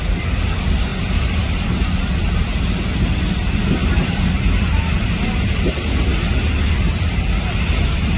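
Steady low rumble on the deck of a moving passenger ferry: wind buffeting the microphone over the drone of the ferry's engine and its churning wake. It eases slightly about a second before the end.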